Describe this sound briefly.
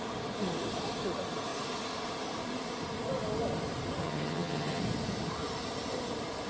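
Steam hissing steadily from GWR Castle class steam locomotives standing in steam, with faint crowd chatter underneath.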